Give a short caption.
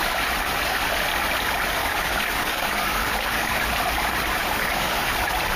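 Steady, even outdoor background noise with a running-water-like hiss and no distinct events.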